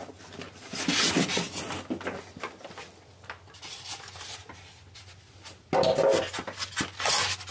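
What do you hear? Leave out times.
Cardboard box flaps being opened and a plastic-wrapped headlight assembly handled and lifted out.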